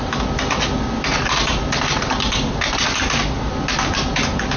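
Computer keyboard being typed on in quick runs of key clicks, several clicks per run, with short pauses between the runs.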